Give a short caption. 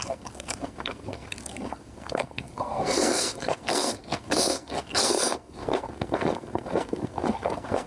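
Close-miked chewing of a mouthful of gochu japchae: soft, wet mouth sounds full of small rapid clicks and smacks.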